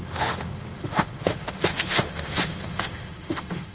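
Footsteps on a hard floor, a series of sharp clicks about three a second, over a low steady hum.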